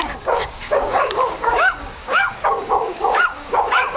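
Small dogs barking and yapping in play, short high-pitched yips repeating about twice a second.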